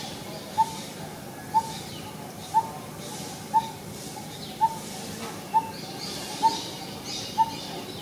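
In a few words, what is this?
bird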